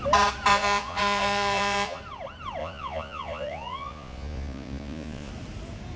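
Fire engine siren yelping at about three sweeps a second. An air horn blasts for about a second and a half near the start and is the loudest sound. The siren stops about three and a half seconds in, leaving the low rumble of the fire engine running.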